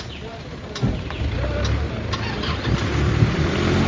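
A motor vehicle engine running close by, its low hum growing steadily louder, with a few sharp clicks over it.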